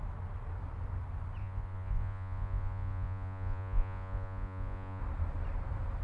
ruis van de A44
background noise of the highway